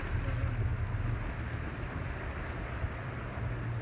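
Motorboat underway, its engine running steadily with a low rumble under a hiss of water and wind.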